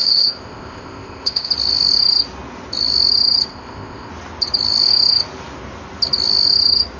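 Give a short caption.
Black field cricket (먹귀뚜라미) singing, recorded at 23 °C.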